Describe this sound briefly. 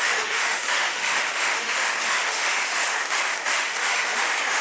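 Audience applauding steadily in dense, even clapping, with a few voices calling out now and then.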